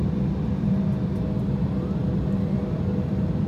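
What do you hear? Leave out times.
Steady low roar of a jet airliner's engines and airflow heard inside the cabin in flight.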